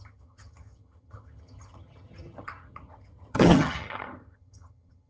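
A single loud bang about three and a half seconds in, sharp at the start and dying away over about a second, after some quieter scuffling.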